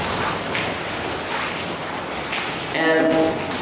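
Steady hiss of falling rain. A brief voice is heard about three seconds in.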